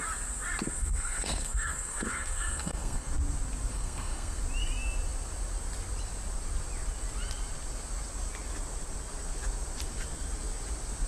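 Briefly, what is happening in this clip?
Stiletto heels of 7-inch platform ankle boots clicking on a concrete platform at a slow, even walking pace.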